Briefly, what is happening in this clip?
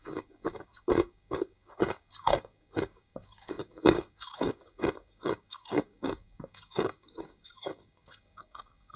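Chunks of hard ice being bitten and chewed, close to a clip-on microphone.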